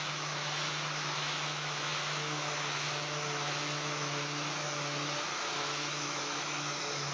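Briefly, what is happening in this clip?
A 3M 6-inch random orbital air sander with a hooked-up dust-extraction hose runs steadily while sanding a solid-surface (Corian-type) countertop: a constant whirring hum with a strong airy hiss.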